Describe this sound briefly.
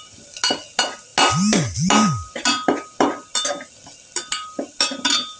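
Metal spatula stirring and scraping garlic cloves around a steel pan.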